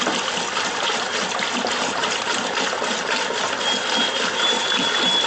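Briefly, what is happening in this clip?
Gasoline pouring from a plastic gas can through a funnel into a snowmobile's fuel tank: a steady trickling splash.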